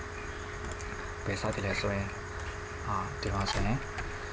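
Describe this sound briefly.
Indistinct voices over a steady electrical hum and hiss, with a few faint clicks.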